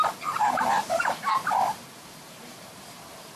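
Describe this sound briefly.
Young Australian magpie singing a long, varied warble of quick gliding chirps and twitters, in several runs broken by short pauses.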